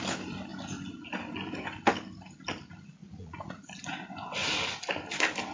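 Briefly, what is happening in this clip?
A person slurping and chewing mouthfuls of instant fried noodles: wet slurps and smacks in irregular bursts, with a few sharp clicks among them.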